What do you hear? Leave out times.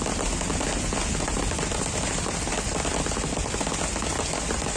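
Soft, gentle rain falling steadily on a leafy garden, with many individual drops ticking close by.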